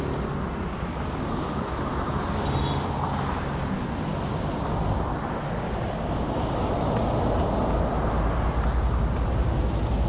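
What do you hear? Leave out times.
Road noise of a car driving through traffic.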